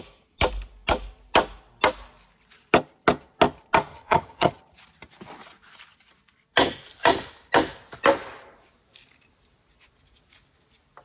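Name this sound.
wood strikes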